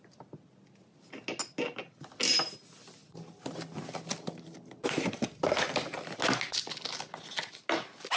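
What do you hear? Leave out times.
Hands unpacking coffee gear: scattered clicks and knocks of parts being handled and set down.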